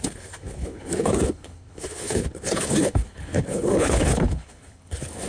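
Cardboard box holding a new air shock absorber being handled, with scraping and rustling in about three irregular bursts, the loudest around four seconds in.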